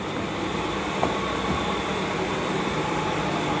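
Steady hum and rumble of a standing electric suburban local train (EMU), heard from inside the coach, slowly growing a little louder, with one faint click about a second in.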